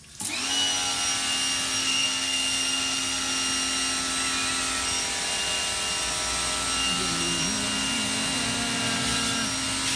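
Bosch AQT 35-12 electric pressure washer starting up suddenly under half a second in, its motor and pump spinning up and then running steadily with a high whine. The water jet is spraying onto the motorcycle.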